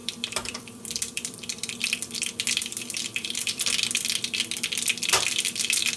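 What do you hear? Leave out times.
Mustard seeds crackling and popping in hot oil in a small stainless steel pan while a tadka is tempered.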